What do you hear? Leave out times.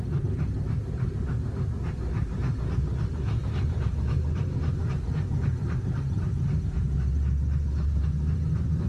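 1927 Baldwin 2-8-0 Consolidation steam locomotive moving slowly tender-first: a steady low rumble with steam hissing and rail clatter.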